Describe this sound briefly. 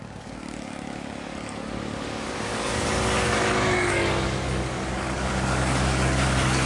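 Old diesel trucks, a Hino Ranger and a Nissan Diesel, driving past one after another, engines running with tyre and road noise.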